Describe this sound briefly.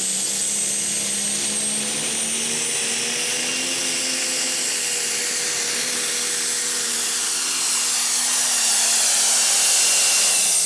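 John Deere Pro Stock pulling tractor's turbocharged diesel engine running flat out under load while pulling the sled.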